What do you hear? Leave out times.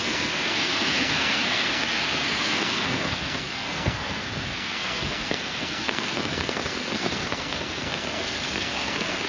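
Heavy rain falling on an umbrella overhead and on wet pavement.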